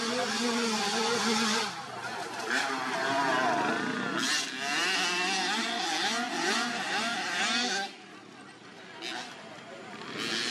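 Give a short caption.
Small motocross bike engines revving up and down over and over as riders accelerate, shift and back off.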